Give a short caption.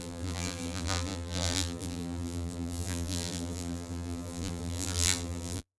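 A few short scratchy scrapes and rustles over a steady hum of room noise.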